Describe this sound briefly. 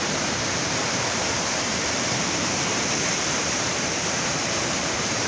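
Muddy river in flood, a fast brown torrent rushing past the bank with a loud, steady rush of water.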